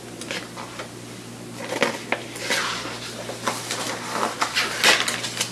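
Pages of a picture book being turned and handled: paper rustling with light taps, starting about one and a half seconds in, and one sharp snap of a page about four and a half seconds in.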